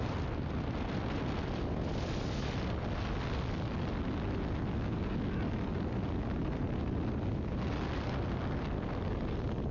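Loud, steady rush of wind buffeting the microphone, with a deep rumble underneath, with a brief dip just before the end.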